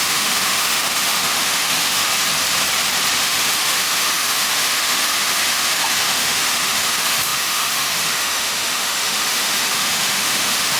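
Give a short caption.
Steady heavy rain in a thunderstorm, with several low rumbles of thunder swelling and fading, one coming in abruptly late on. The storm is already weakening.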